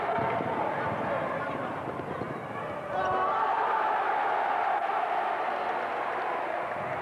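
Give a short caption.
Basketball crowd in an indoor arena: a dense, continuous din of many voices.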